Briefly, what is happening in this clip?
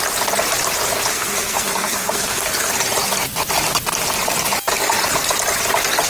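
Water from a pump-fed homemade waterfall fountain splashing and trickling steadily down its cement-coated styrofoam tiers into the pond below.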